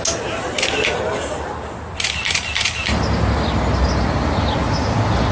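Smartphone camera shutter clicking several times as selfies are taken: one loud click just after the start, two more about a second in, and a quick run of clicks between two and three seconds.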